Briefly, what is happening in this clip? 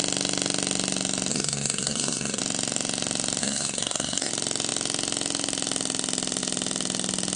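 Brown CO2 model aircraft engine running on its first test run after restoration, spinning its propeller with a steady hum over a high hiss. Its pitch wanders up and down as the speed varies.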